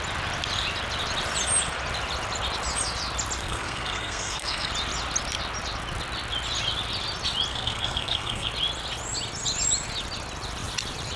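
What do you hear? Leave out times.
Small songbirds chirping and trilling in the background over a steady outdoor hum.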